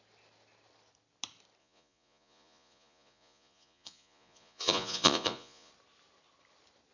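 Bonsai scissors snipping Callistemon (bottlebrush) shoots: one sharp snip a little before one and a half seconds in and a fainter one about four seconds in. Then a short, loud cluster of clicks and rustling, the loudest sound, as the cut growth is handled.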